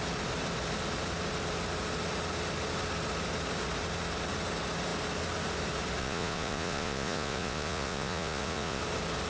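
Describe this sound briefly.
Zenith CH 750 light aircraft's piston engine and propeller running steadily in level flight, heard from inside the cockpit as a constant drone with a few held tones over a hiss of wind.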